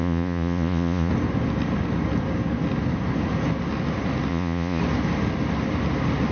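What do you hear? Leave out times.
Steady cabin noise of an Airbus A319 airliner in flight: a loud, even low rumble of airflow and the CFM56 turbofan engines, with a few faint steady tones above it.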